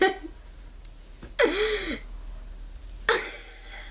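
A boy laughing in three short bursts, the longest about halfway through.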